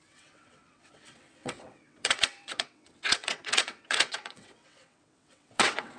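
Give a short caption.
Steel sockets clinking and clattering against each other and against a thin steel tool box as they are handled, in irregular runs of sharp clicks with short pauses between.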